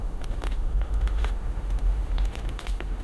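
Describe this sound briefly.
Wood campfire crackling, with frequent irregular sharp pops.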